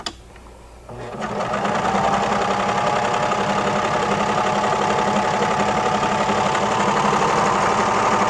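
Baby Lock Celebrate serger (overlocker) starting up about a second in, coming up to speed and running steadily while sewing a seam in knit fabric, then stopping suddenly just before the end.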